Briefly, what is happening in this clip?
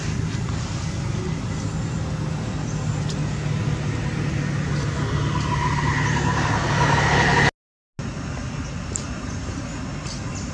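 Motor vehicle traffic: a steady engine hum.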